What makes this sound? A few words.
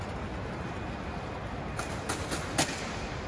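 background noise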